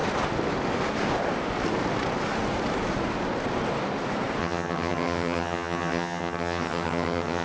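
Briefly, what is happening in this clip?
Snowstorm wind blowing steadily, a dense unbroken rush of noise.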